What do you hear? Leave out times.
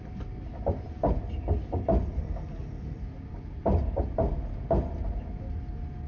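Passenger train running on the rails, heard from inside the carriage.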